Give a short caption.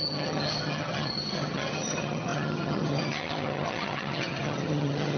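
Doosan DX300LC tracked excavator with a demolition grab at work: its diesel engine and hydraulics drone steadily while concrete rubble and steel clatter and scrape as it pulls the structure down.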